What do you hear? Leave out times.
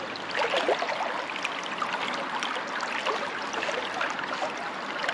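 River water running steadily, a spate river still high after a flood.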